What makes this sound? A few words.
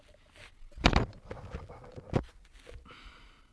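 rifle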